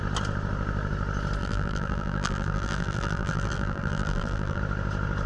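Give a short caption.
A boat's engine running steadily at a constant speed, with a few light clicks and some clatter.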